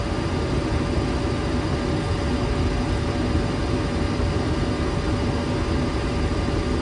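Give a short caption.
Steady flight-deck noise of a Boeing 737-800 in flight: airflow rush with a low hum.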